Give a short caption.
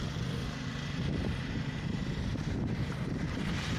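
Small engine of a homemade tractor running steadily as it drives across a field, pulling a fertilizer spreader.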